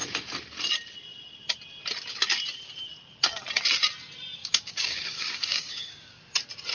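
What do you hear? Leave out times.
Corded electric demolition hammer chiselling into a concrete slab.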